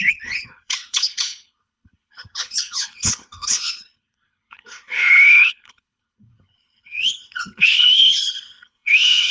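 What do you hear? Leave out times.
Indian ringneck parakeet chirping and squeaking in short rising and falling notes.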